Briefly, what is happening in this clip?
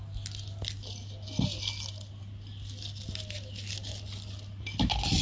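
Dried herbs crumbled and rubbed between fingers over a clay pot.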